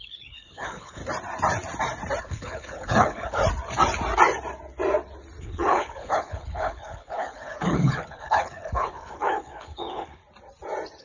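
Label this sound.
dog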